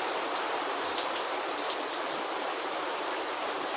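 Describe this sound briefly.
Steady rain falling, a dense even hiss with scattered drop ticks. It eases off and grows slightly quieter over the stretch.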